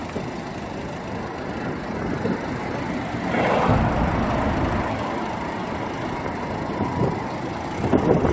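Hyundai Santa Fe diesel engine running, heard right at the tailpipe. The exhaust note swells briefly about three and a half seconds in and then settles back, as the throttle is blipped during a smoke-emission test.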